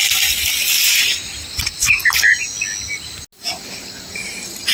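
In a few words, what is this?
leaves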